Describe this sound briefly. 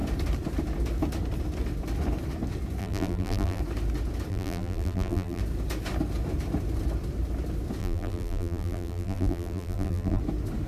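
Steady low rumble of a car driving, heard from inside the cabin, with scattered light ticks.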